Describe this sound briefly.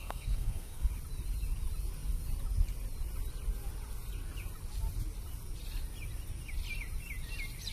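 Outdoor ambience: wind rumbling low on the microphone.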